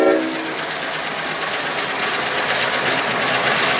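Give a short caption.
Diesel switcher locomotive's multi-note horn sounding two long blasts and one short one, the pattern that opens a grade-crossing signal. Under it runs the steady noise of the train rolling on the rails.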